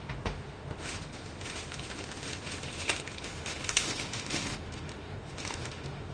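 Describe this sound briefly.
Thin clear plastic bag crinkling and rustling in irregular bursts, with a few sharper crackles, as hands open it and pull out a small AC power adapter.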